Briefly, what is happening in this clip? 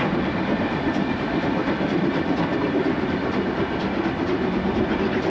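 Passenger train hauled by a Prussian T18 steam tank locomotive rolling past and moving away, its wheels clicking over the rail joints.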